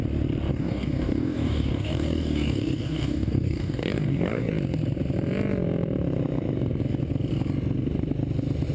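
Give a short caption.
Suzuki LT-Z250 quad's four-stroke single-cylinder engine running hard, heard close up, its revs rising and falling a few times as the machine is ridden.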